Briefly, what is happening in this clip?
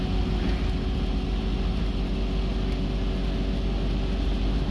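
Car driving at a steady cruise, heard from inside the cabin: a steady engine drone with tyre and road noise.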